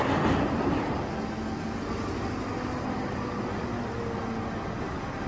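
Caterpillar 992G wheel loader at work, its large diesel engine running steadily under load. In the first second a louder rush of earth pours from the raised bucket into a dump truck.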